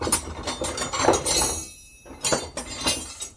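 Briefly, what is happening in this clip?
Long steel carbide-tipped rotary hammer drill bits clinking and clattering against one another and the metal workbench as they are handled and laid out, in several bursts with a few strikes ringing briefly.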